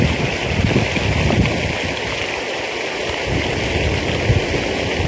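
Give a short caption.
Steady rushing of wind outdoors.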